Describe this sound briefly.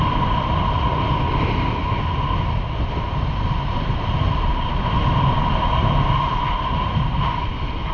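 Wind rushing over the microphone during a fast downhill run.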